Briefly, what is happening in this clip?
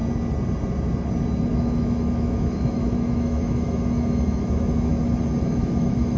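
Cabin noise of a CRJ200 regional jet on approach: a steady rush of airflow with a constant low hum and faint, steady high whines from its rear-mounted GE CF34 turbofan engines.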